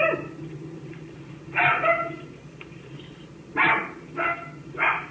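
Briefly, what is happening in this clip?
Dog barking repeatedly.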